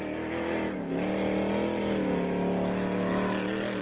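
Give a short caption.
Off-road desert race trucks' engines revving hard as they power past one after another, the engine note climbing and falling again and again with the throttle, over the rush of tyres on dirt.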